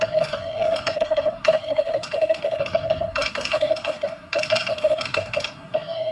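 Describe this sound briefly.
Semi-automatic Morse 'vibro' bug key sending long runs of very rapid dots, heard as a fast-chopped beep of one pitch with the key's clicking, broken by a few short pauses. The speed weight is off its arm, so the dots come at the key's fastest rate.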